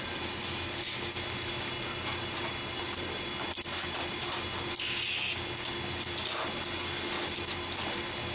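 Room tone: a steady low hum with hiss, broken by scattered small clicks and rustles, the sharpest a quick double click a little under three and a half seconds in.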